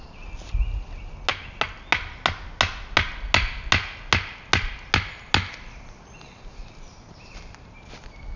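A hatchet striking a wooden stake, about a dozen quick, sharp blows at roughly three a second, stopping about two-thirds of the way through.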